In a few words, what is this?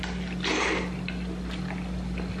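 slurping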